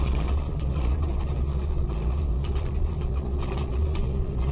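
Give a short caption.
Diesel bus engine and drivetrain heard from inside the cabin while under way: a low rumble under a whine that rises, holds and falls in steps as the bus changes speed.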